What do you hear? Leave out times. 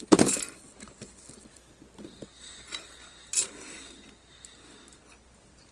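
Objects being handled on a tabletop.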